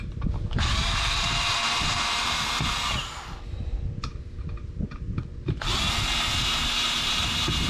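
Small power screwdriver running in two spells of about two and a half seconds each, backing out the tiny screws that hold the back plate of a license plate frame. Small clicks of handling come between the runs.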